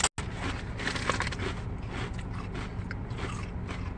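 Someone chewing crunchy food inside a car: a few short crunches and crackles over a steady low hum.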